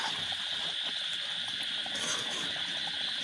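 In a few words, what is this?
simmering curry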